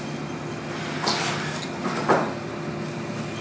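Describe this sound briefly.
Lasting pliers' hammer head tapping tacks through a suede boot upper into the last, over a steady low workshop hum. A few scattered taps come first.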